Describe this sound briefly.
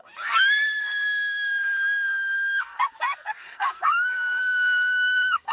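Girls screaming with excitement: a series of long, high-pitched held screams.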